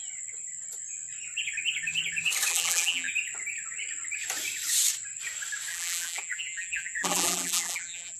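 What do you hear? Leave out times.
Birds chirping and trilling in stretches over a steady high-pitched whine, with several short, sharp noises.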